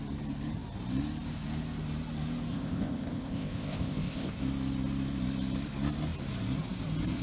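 Off-road trial buggy's engine revving up and down under load as it crawls over rocks, its pitch rising and falling several times.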